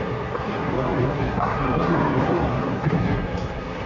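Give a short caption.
Bowling-alley ambience: bowling balls rolling down the wooden lanes with a low rumble and pins being knocked down in sharp clattering crashes now and then, over constant background chatter of bowlers and spectators in a large hall.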